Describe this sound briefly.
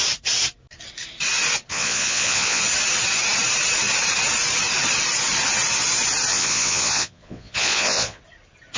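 Spray gun spraying finish in dozens of short hissing bursts.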